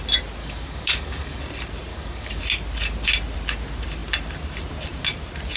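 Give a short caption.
Light clicks and taps of small metal parts as a Stanley No. 8 plane's cast-iron frog and its adjuster hardware are handled and fitted together by hand.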